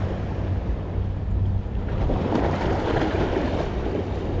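Wind rumbling on the microphone over small sea waves lapping and washing against the rocks, with a louder surge of wash about halfway through.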